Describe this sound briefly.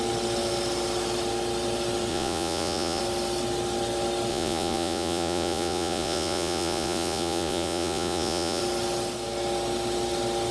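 Small benchtop belt-and-disc sander running steadily with a dust-collection vacuum hose attached, a constant motor hum and whir as small wooden pieces are sanded against the narrow belt.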